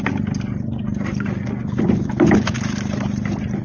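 Clicks and knocks from a collapsible net crab trap's frame being handled, with one sharp knock about two and a half seconds in, over a steady low engine hum.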